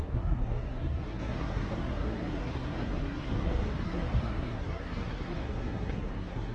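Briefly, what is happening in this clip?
Surf breaking and washing over shoreline rocks, with wind buffeting the microphone in a steady low rumble.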